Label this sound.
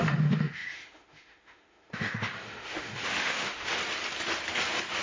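plastic bag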